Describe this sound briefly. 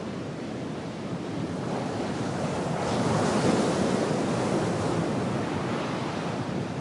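Ocean surf: waves breaking and washing onto the shore in a steady rush.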